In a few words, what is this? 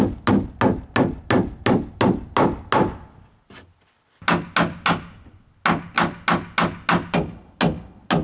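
hammer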